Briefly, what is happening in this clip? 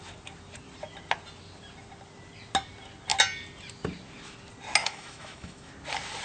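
Clicks and knocks of a small-engine recoil starter being handled during reassembly: the plastic pulley and rope in the steel starter housing.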